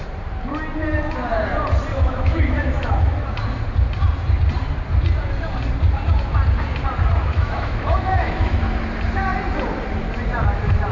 New Taipei City, Taiwan - Street dance competitions